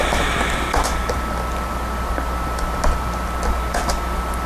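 Computer keyboard typing: scattered key clicks, a few louder than the rest, at an uneven pace.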